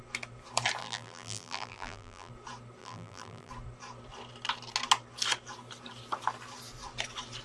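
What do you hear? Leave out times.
Scissors snipping through printer paper, with the paper sheet rustling and crinkling in the hands: a faint, irregular run of small clicks and crackles.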